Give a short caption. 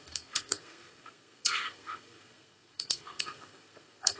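Computer mouse clicking, faint, several times in short clusters with pauses between, as CVs of a curve are picked and dragged.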